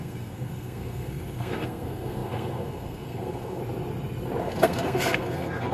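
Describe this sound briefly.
Oxy-fuel cutting torch flame running steadily as it heats the broken shock bolt nut cherry hot before cutting it off.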